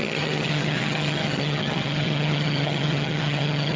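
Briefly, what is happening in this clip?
Open-field ambience with a steady low drone and a few faint, short chirps and ticks.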